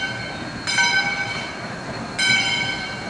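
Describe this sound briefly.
Steam locomotive's bell ringing.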